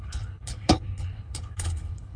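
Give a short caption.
A metal spoon clinking and knocking irregularly against a stainless steel pot and a ceramic bowl as meatballs are spooned into tomato sauce and stirred.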